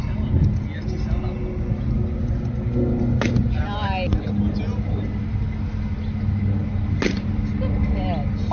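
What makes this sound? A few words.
baseball glove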